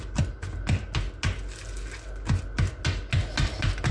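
Wire balloon whisk mashing ripe banana in a plastic bowl, its wires clicking and tapping against the bowl in a quick, irregular run of strikes that comes faster in the second half.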